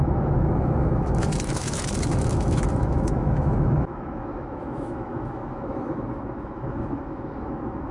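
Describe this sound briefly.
Severe thunderstorm wind gusts buffeting the microphone, with a loud, steady rushing noise of wind and blowing rain.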